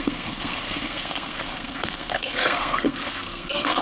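Water poured from a steel mug into a hot wok of fried masala, hissing and sizzling steadily as it hits the oil. A few sharp clinks of a metal spatula against the wok come through it, most of them in the second half.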